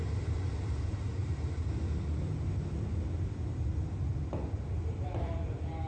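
Diesel-hauled passenger train pulling away, a steady low rumble that slowly fades as it recedes. A few faint short clicks come in the last couple of seconds.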